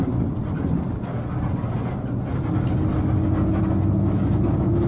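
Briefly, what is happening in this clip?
Intercity coach's engine and road noise heard from inside the passenger cabin.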